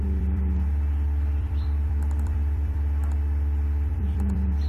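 Steady low electrical hum on the recording, with faint clicks of a computer keyboard and mouse.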